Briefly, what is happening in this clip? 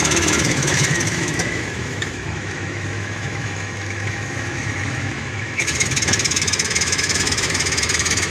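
Overhead-arm scroll saw running, its reciprocating blade cutting a scrolled pattern through a board.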